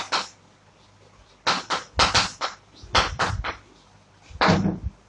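Chalk writing on a blackboard: short scratching and tapping strokes in about five quick clusters with pauses between them.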